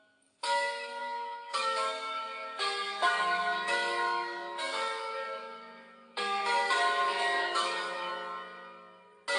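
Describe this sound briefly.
Five church bells tuned in a slightly sharp F, cast by Angelo Ottolina in 1957 and swung on wheels.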